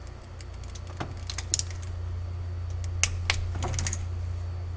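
Inch-pound torque wrench on cylinder head bolts of a 4.0-litre V8, a series of sharp metallic clicks spaced irregularly as bolts are brought to 180 inch-pounds. A steady low hum runs underneath.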